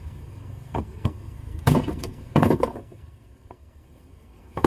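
Knocks and clinks of metal parts and tools while a stand fan's motor is being worked on: a few light taps, then two louder strikes with a short ring about one and a half and two and a half seconds in, and one more strike near the end.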